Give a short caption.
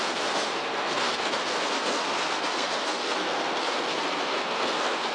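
Strong wind buffeting the microphone over the steady rush of breaking surf.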